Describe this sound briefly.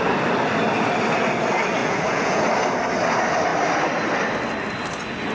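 Jet noise from the Boeing KC-135R's four CFM56 (F108) turbofan engines as the tanker flies past overhead. The sound is loud and steady, with a faint high whine slowly dropping in pitch.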